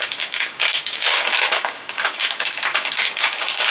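Crinkling and small clicks of a small packet of jewellery jump rings being handled, with one louder crinkle about a second in.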